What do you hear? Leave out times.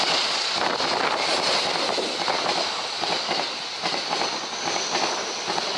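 A level-crossing warning signal rings in alternating tones.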